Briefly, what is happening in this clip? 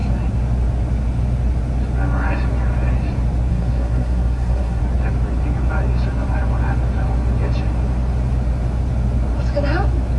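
Steady low drone of an idling semi-truck engine heard inside the cab, with faint film dialogue coming from a small screen's speaker in short snatches.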